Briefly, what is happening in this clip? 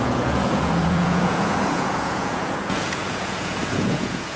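Brabus 800 Mercedes-AMG G63's twin-turbo V8 running through its exhaust as it drives in city traffic. The low engine note sits under steady road and traffic noise.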